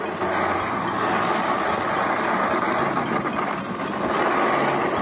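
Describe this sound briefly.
A sled sliding fast down packed snow.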